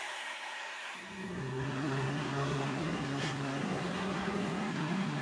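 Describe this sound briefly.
Class 390 Pendolino electric train passing through a station at speed.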